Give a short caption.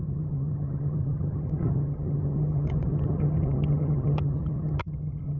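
Road and engine noise inside a moving car's cabin: a steady low rumble, with a few sharp clicks scattered through it.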